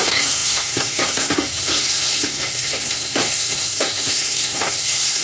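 Sliced onions and green capsicum sizzling as they fry in ghee in a nonstick pan, stirred with a silicone spatula in repeated short strokes. The sizzle grows louder about a third of half a second in.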